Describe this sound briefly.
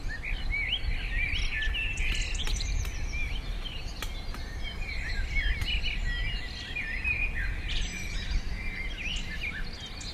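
Many birds chirping and calling together in forest undergrowth.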